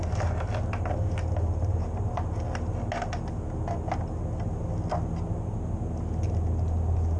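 Knife slicing a skinned sheepshead fillet along the bloodline, its blade clicking and tapping irregularly against a plastic fish-cleaning board, over a low steady hum.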